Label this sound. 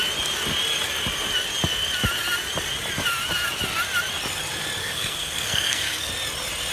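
RC car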